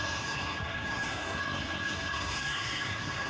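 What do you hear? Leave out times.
Freight train cars rolling past with a steady rumble of wheels on rail, under a constant high-pitched wheel squeal.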